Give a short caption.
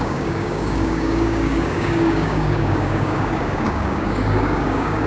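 City road traffic passing on wet tarmac, a steady tyre hiss and engine hum.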